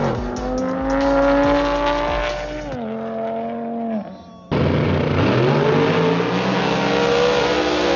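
Drag-racing cars under hard acceleration, their engine note climbing and then dropping sharply about two and a half seconds in. After a short dip, loud engines start up again and climb in pitch.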